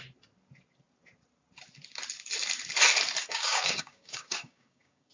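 Foil trading-card pack wrapper crinkling and tearing for about two seconds, starting about one and a half seconds in, with a few light clicks from cards being handled before and after.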